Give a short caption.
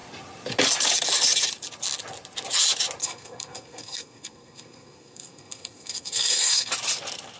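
Hobby knife scoring a sheet of styrofoam in light passes along a metal square: a series of short cutting strokes.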